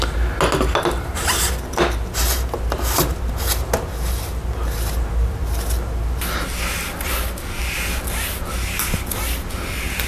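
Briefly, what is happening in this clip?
A paper shop towel rubbing and wiping grease off rocket motor hardware.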